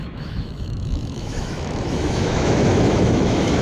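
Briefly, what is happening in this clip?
Surf washing in over the sand in two long surges, with wind on the microphone.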